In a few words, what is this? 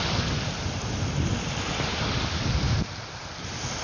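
ocean waves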